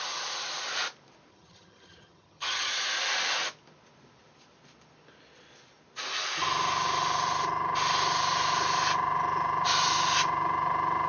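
Airbrush spraying paint in short hissing bursts of one to two seconds, started and stopped with the trigger, with quiet gaps between them. About six and a half seconds in, the air compressor starts and keeps running with a steady humming tone under the spraying.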